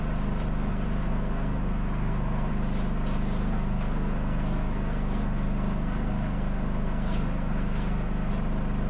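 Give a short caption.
Steady machine hum with several fixed pitches, unchanging throughout, with a few faint ticks now and then.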